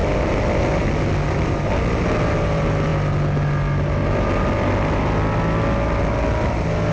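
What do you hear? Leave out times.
Ducati Multistrada V4 Pikes Peak's V4 engine running at a relaxed road pace, its pitch sinking and rising slowly with the throttle, over heavy wind rush on the microphone.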